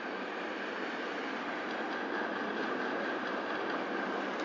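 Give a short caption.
A PCC streetcar running toward the listener on street rails, a steady rumble of wheels and running gear with a thin steady whine in it, slowly growing louder. Passing street traffic is mixed in.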